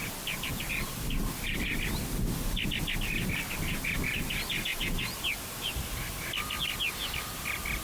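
Small birds chirping: many short, high chirps in quick runs, over a low, uneven rumble.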